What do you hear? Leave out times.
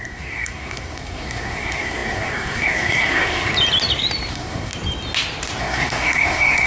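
Woodland songbirds chirping and singing, with scattered sharp cracks from a small campfire crackling.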